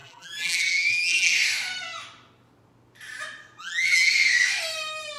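Two long, high-pitched squealing cries from a human voice, separated by a short pause; the second starts about three seconds in.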